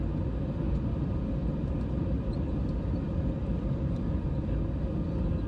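Cabin noise of an Airbus A319 rolling on the ground, heard from a seat over the wing: a steady engine rumble with a hum of several steady tones above it.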